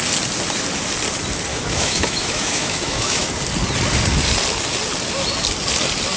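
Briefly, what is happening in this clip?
Dry leaves and twigs rustling and crackling under the tyres of a radio-controlled scale crawler truck as it drives over the forest floor.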